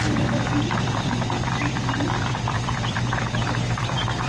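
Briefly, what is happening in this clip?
Chicks and young chickens peeping, many short high chirps scattered over one another, over a steady low hum.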